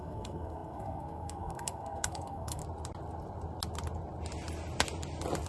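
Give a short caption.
Wood campfire of burning sticks and branches crackling, with sharp irregular pops scattered over a soft steady rush.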